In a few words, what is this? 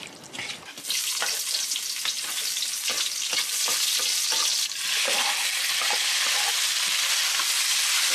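stir-frying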